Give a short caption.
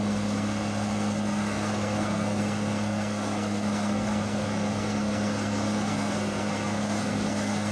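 Jet ski engine running steadily, pumping water up the hose to a jetboard, with a constant low hum and the rush of the water jets spraying down onto the lake.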